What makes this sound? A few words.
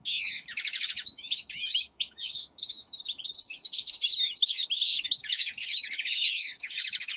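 finch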